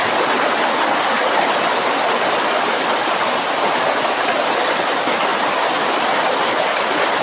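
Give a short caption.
Rain falling steadily on a corrugated roof and outside the screened windows: an even, continuous hiss with no breaks.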